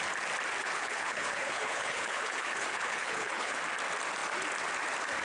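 Concert audience applauding steadily, as the ensemble's final chord dies away in the first moment.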